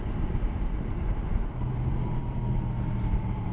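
Wind rush and road noise on a Yamaha MT-10 motorcycle at highway cruising speed, with its 998 cc inline-four engine running underneath. From about one and a half seconds in, a steady low engine hum stands out more clearly, with a faint whine that falls slightly.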